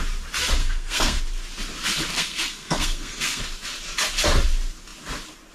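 Taekwondo uniform snapping and bare feet thudding and shuffling on foam mats during a poomsae, in a string of irregular sharp hits as she kicks and steps between stances.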